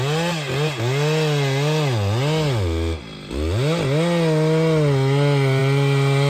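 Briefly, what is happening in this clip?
Stihl MS 881 two-stroke chainsaw idling.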